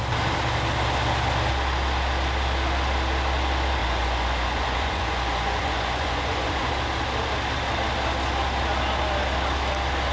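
Diesel engine of a JR Shikoku 2000 series express railcar idling steadily while the train stands at the platform. Its low hum shifts slightly lower about two seconds in.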